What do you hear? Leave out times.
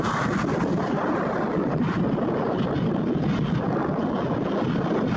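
Convair CV-580 freighter's two Allison 501 turboprop engines on final approach, a steady loud drone that grows slightly louder as the plane comes near.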